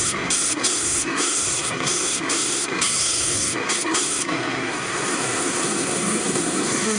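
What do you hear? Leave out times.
Wood lathe spinning an apple wood blank while a hand-held turning tool cuts into it: a steady machine hum with scraping and rapid chattering ticks.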